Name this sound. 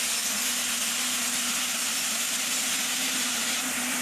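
steam locomotive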